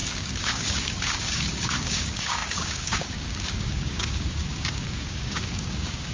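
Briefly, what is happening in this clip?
Rain falling.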